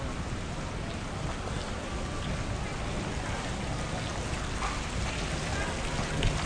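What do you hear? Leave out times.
Fountain water splashing and trickling steadily, under a murmur of indistinct voices.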